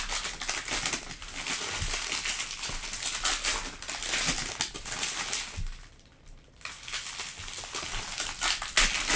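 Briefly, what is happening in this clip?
Foil trading-card pack wrappers crinkling as the packs are torn open and handled.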